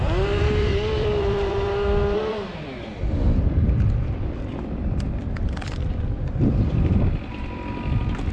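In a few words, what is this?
chainsaw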